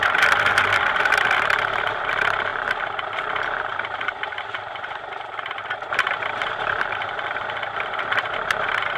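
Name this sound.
dirt bike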